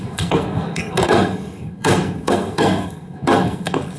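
Butcher's cleaver chopping mutton on a round wooden chopping block: about ten sharp chops, unevenly spaced, some in quick pairs.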